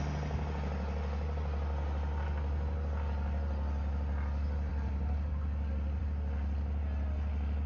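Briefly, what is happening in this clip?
Tractor engine running steadily under load while pulling a plough.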